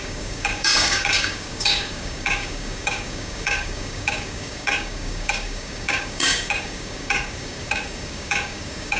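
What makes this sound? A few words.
ticking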